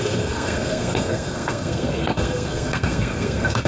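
Large butcher's knife chopping goat meat on a wooden log chopping block: about six sharp knocks at irregular intervals, the last two in quick succession, over a steady background hiss.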